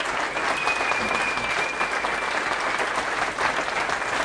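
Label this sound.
applause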